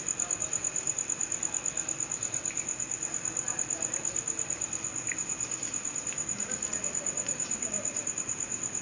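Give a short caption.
Crickets trilling steadily in a continuous, high-pitched, fast-pulsing chorus. A few faint clicks sound now and then.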